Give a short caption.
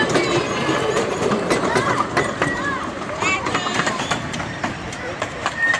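Passenger cars of a 5/12-scale ride-on railroad rolling past, their wheels making a steady run of clicks on the track. Riders' voices are heard over it.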